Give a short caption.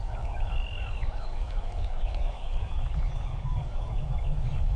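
Wild turkey toms gobbling in the distance, with songbirds whistling high above them and a steady low rumble underneath.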